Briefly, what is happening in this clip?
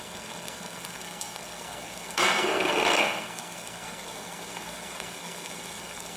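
Pot of chicken and broth simmering with a steady sizzling hiss on an electric stove. A wooden spoon knocks against the pot several times.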